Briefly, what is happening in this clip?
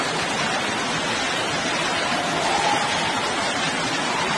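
Floodwater pouring into a flooded underground car park, a loud steady rush of water.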